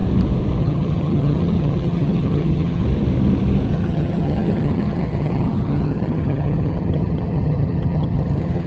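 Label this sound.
rumble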